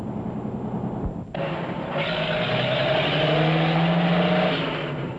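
Aircraft engine starting up. A low hum gives way, about a second in, to a louder rush of engine noise whose tones climb slowly in pitch, then it fades out near the end.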